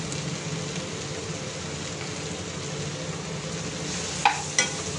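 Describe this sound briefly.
Jackfruit and onions sizzling as they fry in a metal pot while a metal spoon stirs them.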